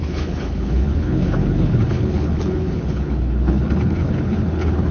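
Fiat Tempra SW's engine running, heard from inside the cabin as a steady low drone with a few faint ticks and clicks.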